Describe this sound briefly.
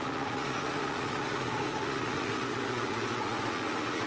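2017 Yamaha FZ-10's 998 cc crossplane inline-four, fitted with an aftermarket exhaust, starting up: a faint steady whine.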